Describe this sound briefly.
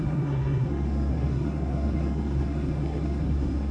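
Mini excavator's diesel engine and hydraulics running steadily under load as the auger attachment lifts a soil-laden auger out of a pier hole and swings it, heard from the operator's seat.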